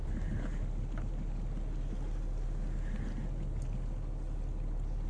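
Wind and water noise aboard a small boat at sea: a steady low rumble.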